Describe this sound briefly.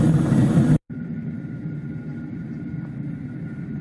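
LPG (propane) burner firing into a homemade gas-cylinder melting furnace: a loud, steady rush of gas flame as the furnace heats for a test melt of aluminium.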